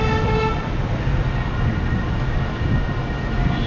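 Steady low rumble of a vehicle under way. A short, steady pitched tone with several overtones sounds over it in the first second.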